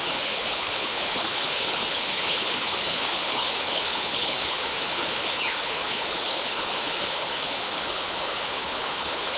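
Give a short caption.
Steady hiss of open-air background ambience.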